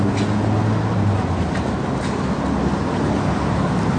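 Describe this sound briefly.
Steady road traffic noise.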